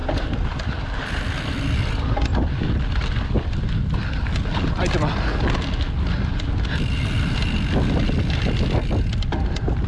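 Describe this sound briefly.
Mountain bike rolling fast over a dirt forest trail: wind buffeting the microphone, with the tyres on dirt and the bike rattling over bumps in many short knocks.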